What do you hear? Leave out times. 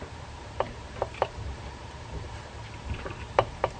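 Light, irregular clicks and taps of plastic and metal parts of a Penn Fierce III spinning reel knocking together as the spool is handled during reassembly.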